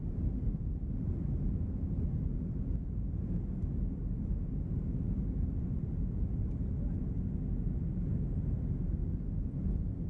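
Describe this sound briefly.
Airbus A320 in climb, heard from inside the cabin: a steady low rumble of jet engines and airflow that holds constant throughout.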